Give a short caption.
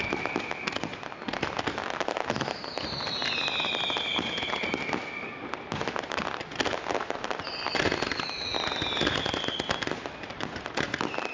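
Fireworks display with continuous crackling and popping bursts.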